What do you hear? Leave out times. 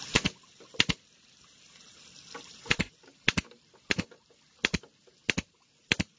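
Nails being driven into bamboo floor slats: around two dozen sharp, separate shots in irregular groups.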